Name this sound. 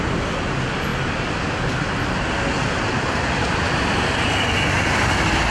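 traffic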